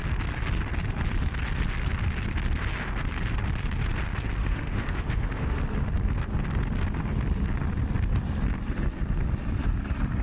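Strong wind buffeting the microphone: a loud, steady rush with a heavy low rumble.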